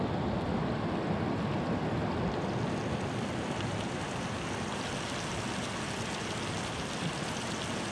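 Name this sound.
stream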